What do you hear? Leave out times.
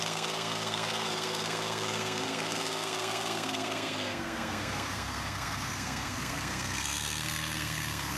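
Off-road trial trucks' engines running under load in deep mud.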